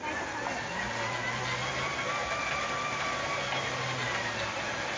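Pedal-powered bicycle generator driving an electric shaved-ice machine, running steadily as the rider pedals: a faint whine that holds its pitch over a wash of mechanical noise.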